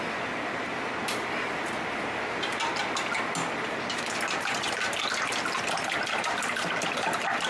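Four raw eggs being beaten by hand in a stainless steel bowl. The utensil makes a rapid run of light clicks against the bowl, and the egg sloshes. It starts about two and a half seconds in and gets busier and louder toward the end.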